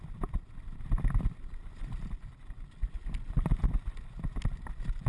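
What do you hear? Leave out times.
Mountain bike riding fast down a rocky, rutted dirt track: tyres rumbling over stones and dirt with repeated knocks and rattles as the bike hits rocks, over a rush of wind on the microphone.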